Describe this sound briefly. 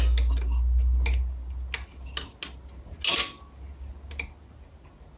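Metal hand tools clinking and clanking on metal.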